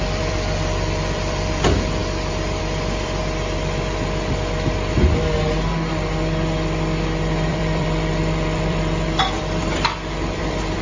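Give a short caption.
Rear-loading garbage truck running with its hydraulic bin lifter raising a large four-wheeled wheelie bin, tipping it into the hopper and lowering it again. The steady engine and pump drone shifts as the lifter moves, with a few sharp clanks of the bin against the lifter.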